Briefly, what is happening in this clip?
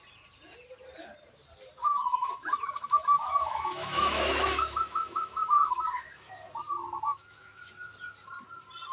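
Zebra dove (perkutut) cooing over and over.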